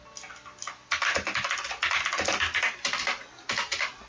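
Typing on a computer keyboard: a quick run of key clicks that picks up about a second in and goes on in bursts with short pauses.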